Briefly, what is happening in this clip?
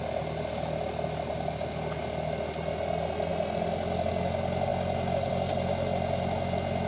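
Diesel pickup's engine running at a raised idle.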